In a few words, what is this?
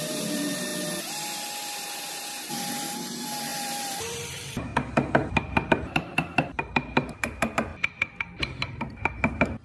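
mallet and chisel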